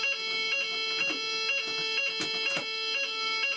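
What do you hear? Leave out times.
Fire alarm sounder going off in its French fire alarm tone, set off by a heat test of the smoke and heat detector.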